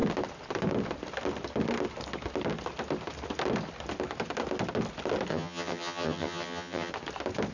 Weipertshausener Straße, Münsing, Deutschland - Rain in the backyard, Muensing - dripping on engine hood
Rain in the backyard, Muensing - dripping on engine hood [I used the Hi-MD-recorder Sony MZ-NH900 with external microphone Beyerdynamic MCE 82]